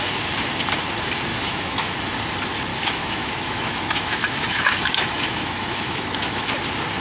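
Rakes and shovels scraping and dragging through wet concrete, with irregular gritty scrapes and clicks, over the steady running of a concrete mixer truck.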